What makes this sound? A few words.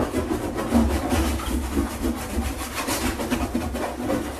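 charcoal drawing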